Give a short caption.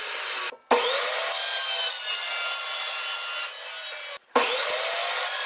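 Cold cut saw's toothed blade cutting through steel stock, sped up to double speed. It runs as a string of about six cuts, each starting abruptly after a brief break.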